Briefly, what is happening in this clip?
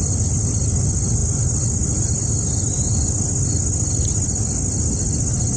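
Insects chirring steadily in a high band, over a low steady rumble.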